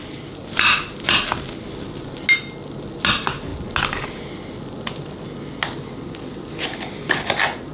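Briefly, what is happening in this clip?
A metal serving spoon scraping and clinking against a ceramic baking dish and a bowl as crumble is dished up.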